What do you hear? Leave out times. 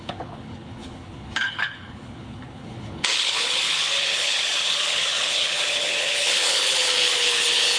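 Clattering and knocking of tools being handled.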